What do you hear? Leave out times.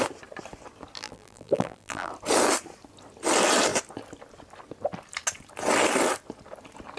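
Close-miked slurping of tomato-broth egg noodles.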